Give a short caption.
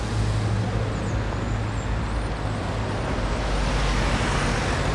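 City street traffic.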